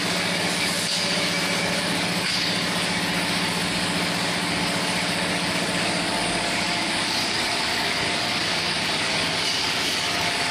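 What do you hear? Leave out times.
Automatic paint-spraying machine for cabinet doors running: a steady mechanical hum and hiss.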